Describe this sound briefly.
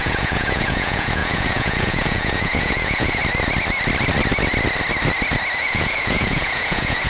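Whine of an RC car's brushless motor, a high tone wavering up and down with the throttle, over the rattle and rumble of the chassis and tyres on rough dirt.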